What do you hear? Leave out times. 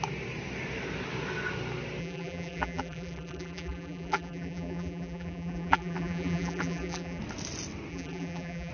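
Hands picking over a nylon cast net with its lead sinker line, the mesh rustling, with a few sharp metallic clicks. A steady low rumble runs underneath.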